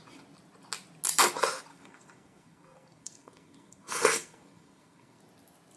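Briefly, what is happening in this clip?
Ramen noodles slurped loudly in short, sharp bursts, about a dozen in all, some single and some in quick runs of two or three.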